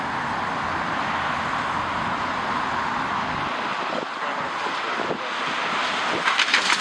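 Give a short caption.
Storm-force wind gusting across the microphone: a steady rushing noise with a low rumble that swells and drops out several times.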